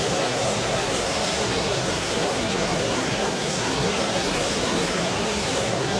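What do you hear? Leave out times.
Hurricane-force wind blowing loudly and steadily, with the gusts buffeting the microphone.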